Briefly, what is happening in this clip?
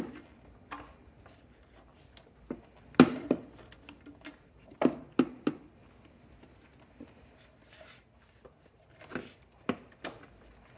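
Socket wrench clicking and knocking in scattered short bursts as the intake manifold bolts are tightened down to torque spec, with a few sharper knocks of the tool against the engine.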